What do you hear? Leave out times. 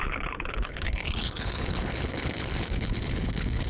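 Onboard audio of a radio-controlled electric ducted-fan model jet landing.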